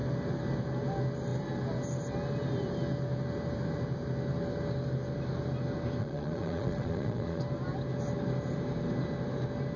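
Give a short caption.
Steady jet engine and rushing airflow noise inside an airliner cabin in flight, with an even low hum and a fainter steady tone above it.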